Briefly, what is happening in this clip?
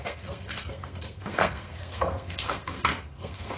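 Black plastic wrapping and packing tape being pulled and torn off a cardboard parcel by hand: irregular crinkling and ripping in short spells, over a steady low hum.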